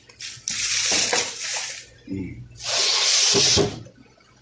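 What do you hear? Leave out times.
Handling noise at a supermarket chest freezer: a plastic bag rustling and the sliding glass lid being moved, in two hissing bursts.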